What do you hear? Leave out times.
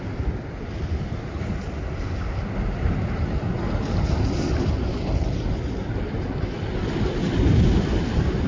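Small sea waves lapping and washing over a rocky shore, with wind buffeting the microphone.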